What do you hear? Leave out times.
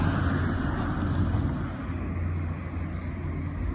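Road traffic: several cars pass one after another, each swelling and fading, over a steady low hum.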